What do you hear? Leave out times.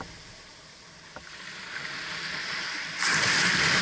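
Small waves breaking and washing up a sandy beach around a beached sailing dinghy.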